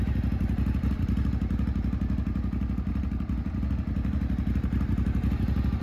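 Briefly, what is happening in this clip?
Ducati 848's 90-degree V-twin running through a Termignoni carbon slip-on silencer.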